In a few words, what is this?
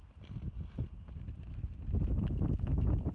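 horse hooves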